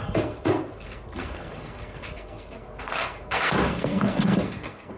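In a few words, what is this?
packing tape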